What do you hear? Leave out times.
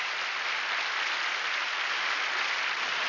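Large audience applauding steadily, a dense, even wash of clapping.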